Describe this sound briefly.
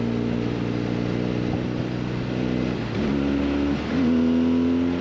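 Motorcycle engine under way.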